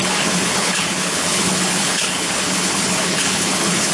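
Steady rushing noise of a gas wok burner, with metal ladles clinking and scraping against the wok about five times as fish pieces are stirred into curry sauce.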